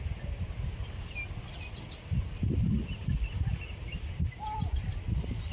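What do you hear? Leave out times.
A bird calling in three short series of rapid, high chirps, over uneven low rumbling noise.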